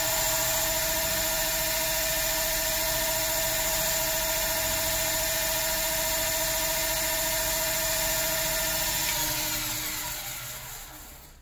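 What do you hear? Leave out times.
Small cue lathe's electric motor spinning a pool cue shaft, a steady whine.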